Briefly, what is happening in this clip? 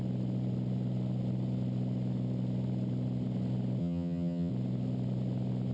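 Cessna 206's six-cylinder piston engine and propeller running at high power during the departure climb, heard from inside the cabin as a loud, steady drone.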